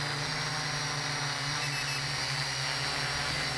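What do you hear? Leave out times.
Quadcopter drone's electric motors and propellers running steadily in flight, a constant hum heard from the camera on board.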